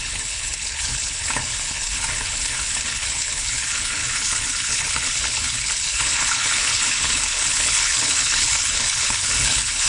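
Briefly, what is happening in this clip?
Seasoned beef cubes sizzling in hot oil in a pot as they are added a few at a time to brown. The sizzle grows steadily louder as more meat goes in.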